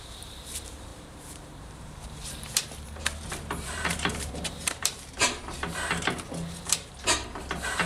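A 1911 Tangye AA benzoline single-cylinder stationary engine being turned over by hand at the flywheel, catching about two and a half seconds in and then running with a low hum and sharp beats about twice a second.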